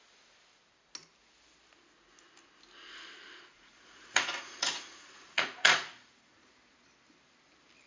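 Small metal fly-tying tools being handled and set down on a hard bench: a light click about a second in, a brief rustle, then four sharp metallic clinks in quick succession around the middle.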